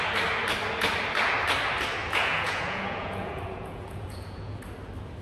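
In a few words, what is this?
applause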